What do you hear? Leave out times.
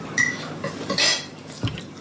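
Cutlery clinking and scraping on plates while people eat.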